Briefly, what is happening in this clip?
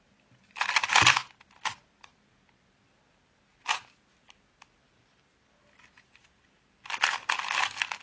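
Plastic 2x2 puzzle cube being turned fast by hand: runs of rapid plastic clicking and clacking as the layers turn. The runs are separated by short single turns and pauses with almost nothing to hear.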